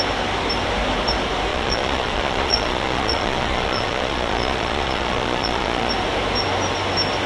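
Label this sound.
kingfisher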